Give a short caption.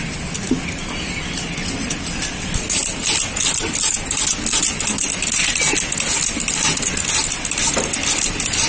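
Raw potato being sliced into thin rounds on a bonti, the upright curved blade fixed to a wooden base.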